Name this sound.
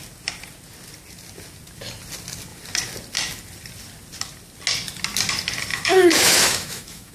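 wrapping paper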